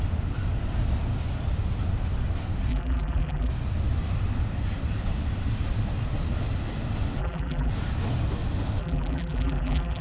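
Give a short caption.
Freight cars of a Pan Am Railways train rolling past, a steady low rumble of wheels on rail.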